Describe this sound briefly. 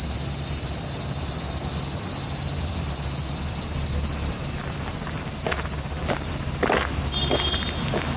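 Steady, high-pitched chorus of insects in the trees, unbroken throughout.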